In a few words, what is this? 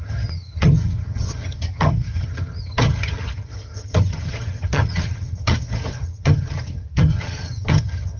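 digging tool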